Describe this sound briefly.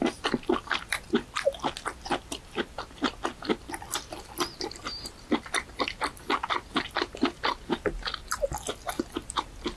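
Close-miked chewing of boiled snail meat.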